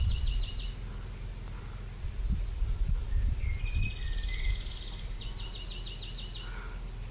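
Outdoor ambience: three short runs of fast, high-pitched chirps, near the start, about four seconds in and about six seconds in, with a faint sliding call among them, over an uneven low rumble.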